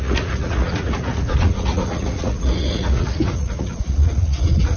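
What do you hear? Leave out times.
Steady high-pitched insect chorus buzzing without a break.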